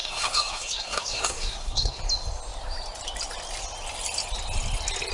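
A small songbird calling: a run of short, high whistled notes, each falling in pitch and repeated about twice a second, over a steady low background noise.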